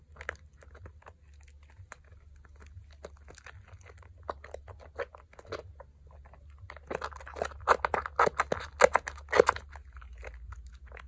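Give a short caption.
Lathered hands squeezing and kneading thick Pears soap foam over a bowl of soapy water: wet squishing with fine crackling of bursting bubbles.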